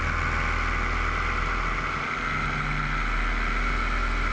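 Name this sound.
RC aircraft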